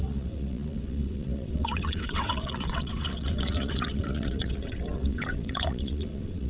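Creamy pine nut sauce poured from a jug into a wooden bowl of noodles: soft, irregular splashing and trickling that starts about one and a half seconds in and stops about five and a half seconds in.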